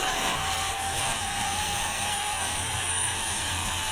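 Jet Central Rabbit model turbine jet engine spooling up under its own power during the fuel ramp at the end of its start, approaching idle speed. A steady jet rush with a thin whine that rises slowly in pitch.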